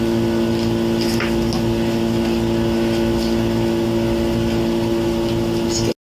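Steady low electrical hum of a small room, with a couple of faint clicks; it cuts off abruptly to dead silence near the end.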